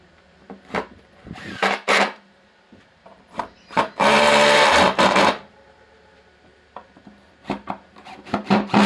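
Wood being worked with a tool in short rasping strokes: a few quick strokes, the loudest and longest lasting just over a second about three and a half seconds in, then another cluster near the end.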